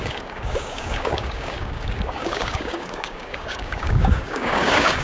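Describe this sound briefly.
A hooked cutthroat trout splashing in shallow river water as it is brought in and reached for by hand.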